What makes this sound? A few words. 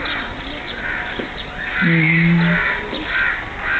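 crow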